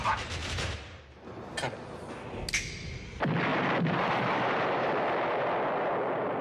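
A car exploding: two sharp bangs, then a sudden loud blast about three seconds in whose roar slowly dies away over the next few seconds.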